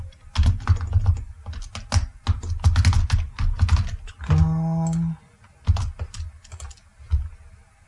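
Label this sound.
keyboard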